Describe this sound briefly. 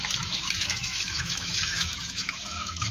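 Shallow pond water sloshing and splashing steadily, with many small crackling ticks over the wash of water.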